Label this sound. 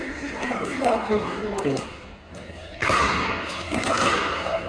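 pickleball paddle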